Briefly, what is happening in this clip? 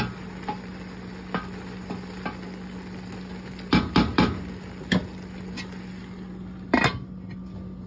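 A spatula scraping and tapping against a stainless steel pot as rice is spread and later stirred together with beef.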